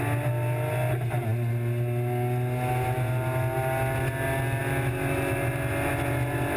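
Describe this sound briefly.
BMW E36 325's M50 2.5-litre straight-six race engine heard from inside the cabin, pulling at full throttle.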